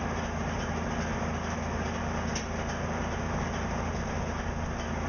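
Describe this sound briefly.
Antique circular sawmill running, its power unit running steadily with the big blade spinning and not yet in the wood.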